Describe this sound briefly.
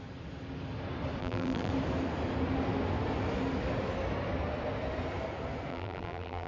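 A Brussels metro train running through the station.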